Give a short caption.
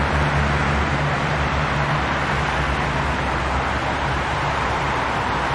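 City street traffic in the rain: a steady hiss of rain and tyres on wet pavement.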